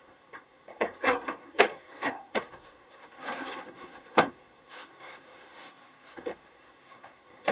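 Hollow wooden knocks and clatter, with a short scrape in the middle, as old wood is handled in the barn loft. There is a run of knocks early, a scrape followed by a hard knock around the middle, and another burst of clatter near the end.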